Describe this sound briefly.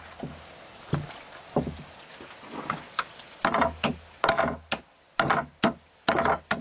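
Roasted lamb ribs being broken apart by hand.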